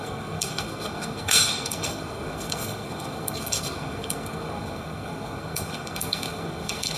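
Light clicks and clinks of chip-fan blades, springs and spring retaining clip being handled in the hands, with one sharper click about one and a half seconds in.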